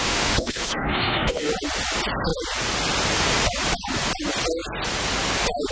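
Heavy static hiss across the recording, broken by brief dropouts, with a woman's amplified speech faintly underneath.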